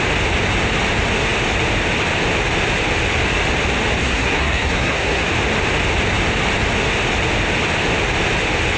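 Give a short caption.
Concrete fountain's heavy streams of water pouring from square concrete outlets and splashing into a pool, a steady unbroken rush.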